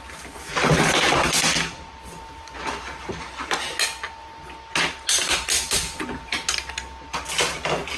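Plastic toy building bricks clicking and clattering against each other and the countertop: a dense rattle of clicks about half a second in, then scattered clicks in small groups as bricks are handled and pressed together.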